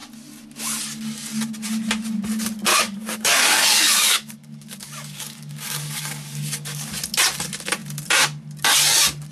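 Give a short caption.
Strapping tape being pulled off a handheld tape-gun dispenser and wound around a styrofoam block: several short sharp pulls of tape off the roll.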